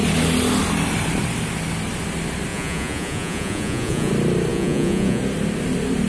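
Motorcycle engine running steadily under way, with wind and road noise.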